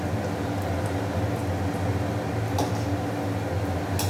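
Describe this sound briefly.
Perforated steel skimmer clinking and scraping against a stainless steel kadai as bread omelette pieces are turned in hot oil, with about ten sharp knocks spread out.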